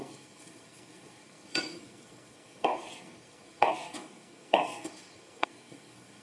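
A kitchen knife cutting a rolled log of pelmeni dough into pieces on a wooden board, each cut a sharp knock of the blade on the board, four of them about a second apart after a fainter one.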